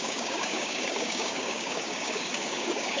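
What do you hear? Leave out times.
Small, shallow, muddy stream running steadily, its water trickling and rippling over rocks and debris.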